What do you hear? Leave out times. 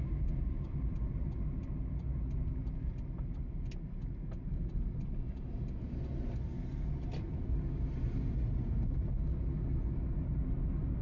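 Car driving: a steady low engine and road rumble with scattered light clicks.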